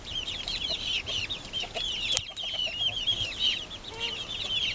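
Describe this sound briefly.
A group of young chicks peeping constantly.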